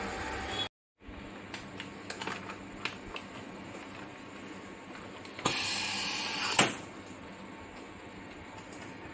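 Continuous inflating band sealer running with a steady hum as a pouch is fed onto its conveyor, with a few light clicks. About five and a half seconds in, a louder hiss-like rush lasts about a second and ends in a sharp click. The sound cuts out briefly about half a second in.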